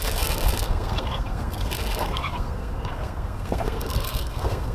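Steady low rumble of wind on the microphone, with a few faint clicks and knocks from the fishing rod and reel as a hooked bass is reeled in and lifted onto the bank.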